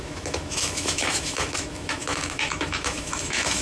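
Irregular run of small crisp clicks and crinkles, several a second, from a plastic snack pouch of chocolates being handled close to the microphone.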